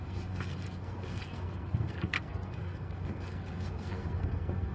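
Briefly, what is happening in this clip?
Cabin sound of a Mitsubishi Triton pickup's 2.4-litre turbodiesel four-cylinder and tyres on a rough dirt track.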